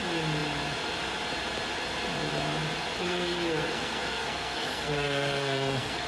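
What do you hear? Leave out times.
A man's voice in four slow, drawn-out syllables or hums, over a steady background hiss.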